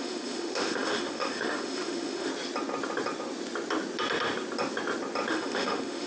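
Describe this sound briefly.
Black plastic slotted spatula stirring and scraping frying vegetables around a non-stick frying pan, many short scraping and tapping strokes over a soft sizzle.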